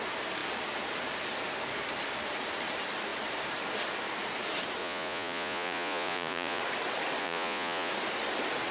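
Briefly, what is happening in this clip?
Steady rush of a forest stream, with insects calling over it in high steady tones.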